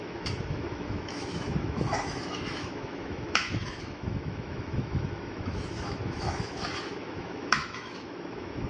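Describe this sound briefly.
Metal slotted spoon stirring and scraping a moist chickpea and chopped-vegetable mix in a stainless steel pan, with a few sharp clinks of the spoon against the pan.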